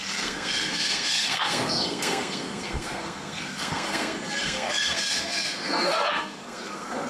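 Parrots squawking in an aviary: several short calls, the loudest about six seconds in.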